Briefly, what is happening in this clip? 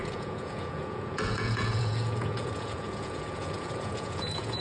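Cooking sounds in a home kitchen.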